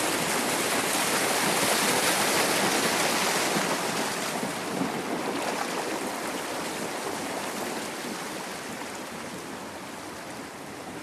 Epar.Od. Aminteou-Petras, Petres, Greece - Vilage of Petres
Περιφέρεια Δυτικής Μακεδονίας, Αποκεντρωμένη Διοίκηση Ηπείρου - Δυτικής Μακεδονίας, Ελλάς, 15 February 2022, ~19:00